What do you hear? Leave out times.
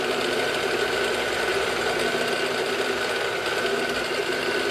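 Precision Matthews PM-727M milling machine spindle switched on, starting abruptly and running steadily at about 600 rpm in high range, speed 1, with a steady high whine over its motor and drive noise.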